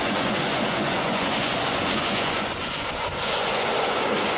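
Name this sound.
freight train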